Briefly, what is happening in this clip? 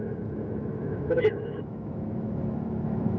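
Porsche 911 Turbo S's twin-turbocharged flat-six heard from inside the cabin over steady road noise.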